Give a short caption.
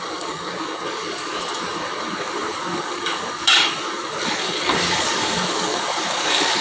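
Fried cauliflower florets being stirred into sauce in a non-stick kadai on a gas flame: the sauce sizzling, with a spatula scraping and tapping against the pan.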